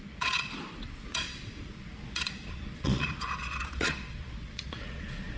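Small metal tools and tins clinking and knocking on a stone benchtop as they are picked up and moved, half a dozen separate sharp clinks spread through.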